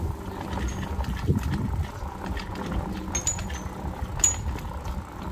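Outdoor walking ambience: a steady low rumble with a faint steady hum under it, and a few short, high chirps scattered through it.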